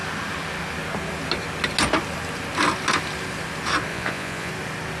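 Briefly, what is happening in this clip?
A few sharp clicks and knocks.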